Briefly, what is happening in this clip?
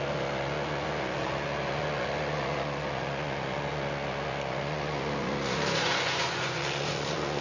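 Diesel engines of a Cat excavator and a Cat compact track loader running steadily at work.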